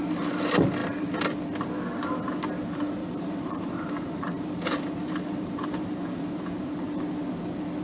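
Bearded dragon biting and chewing a piece of vegetable: a few sharp, moist crunching clicks, loudest about half a second in, then scattered softer ones for several seconds. A steady faint low hum runs underneath.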